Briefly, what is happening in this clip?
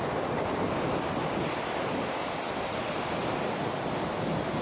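Surf breaking on a sandy beach, a steady wash that swells and eases gently, with wind buffeting the microphone.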